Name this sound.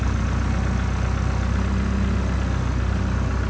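tractor engine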